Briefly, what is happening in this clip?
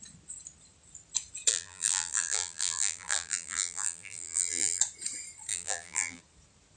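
Footsteps crunching through dry leaves and brushing against dry twigs and branches, in irregular crackling rustles with short pauses.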